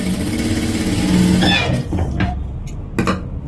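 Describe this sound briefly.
JACK industrial sewing machine stitching fabric in four short runs.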